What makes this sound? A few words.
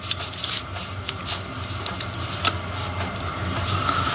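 metal parts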